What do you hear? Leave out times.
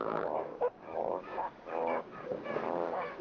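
Southern elephant seals in a breeding harem calling over one another: many overlapping drawn-out calls without a break.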